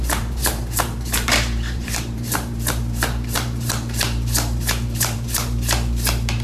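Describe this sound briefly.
A deck of tarot cards being shuffled overhand between the hands.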